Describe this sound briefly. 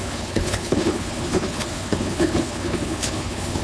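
Pen writing in cursive on a sheet of paper: faint, irregular scratching strokes.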